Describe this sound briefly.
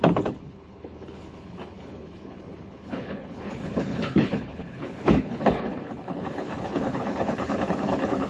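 Catamaran's anchor chain running out over the bow as the anchor is dropped.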